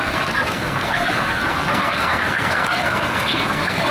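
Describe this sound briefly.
A large flock of chickens clucking and calling all at once, a dense crowd of overlapping calls.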